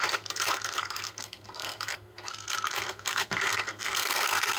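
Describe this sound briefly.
Handling of a power supply's packaging: scattered small clicks and taps.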